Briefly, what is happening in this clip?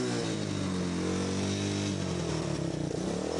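A 125cc ATV engine running and being revved, its pitch rising and falling with the throttle.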